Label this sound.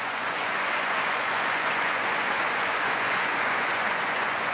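applause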